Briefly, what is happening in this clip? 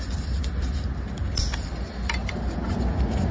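Scattered small clicks and rattles of wiring-harness connectors and wires being handled and pushed onto an automatic transmission's valve-body solenoids, over a low steady hum.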